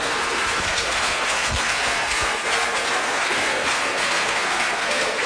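Audience applauding: dense, steady clapping from a large crowd, with a few voices rising in the crowd near the end.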